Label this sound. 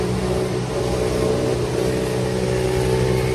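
engine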